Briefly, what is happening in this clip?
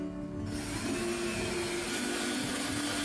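Ryobi cordless drill running under load into a wooden stud.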